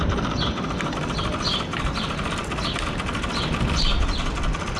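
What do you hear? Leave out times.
Hands handling an RC receiver and its wires.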